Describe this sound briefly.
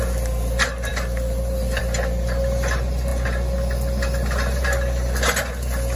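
Hitachi Zaxis 110 excavator's diesel engine running steadily, with a steady higher hum above it. Frequent short clicks and knocks come through as the bucket works through grass and brush.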